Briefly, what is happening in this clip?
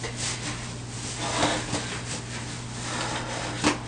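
Clothing rustling and body movement as a person stands up and pulls up a pair of boxer shorts.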